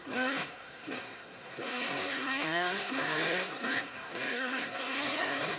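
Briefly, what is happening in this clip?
Honda CR125 two-stroke dirt bike engine being ridden hard, its revs climbing and dropping again and again with each burst of throttle and gear change.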